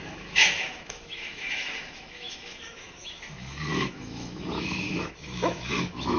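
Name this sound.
dog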